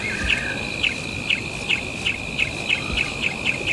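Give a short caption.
Night insects.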